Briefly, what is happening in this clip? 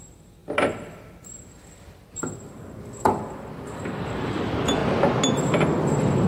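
Steel workpieces clinking against the metal vise jaws as they are set into a band saw's clamp.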